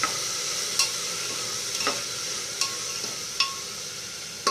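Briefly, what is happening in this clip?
Vegetables sizzling in hot oil in an aluminium pressure cooker as they are stirred.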